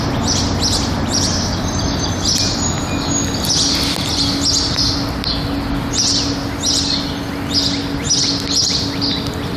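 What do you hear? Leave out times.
Small songbirds chirping over and over in quick runs of short, high notes, over a low steady hum, with a few sharp clicks.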